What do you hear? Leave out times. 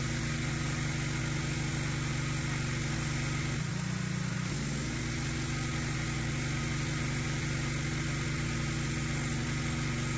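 Pressure washer running steadily, its motor and pump humming under the hiss of the high-pressure jet spraying onto a concrete path.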